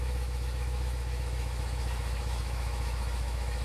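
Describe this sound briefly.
2016 Corvette Z06's supercharged V8 being started.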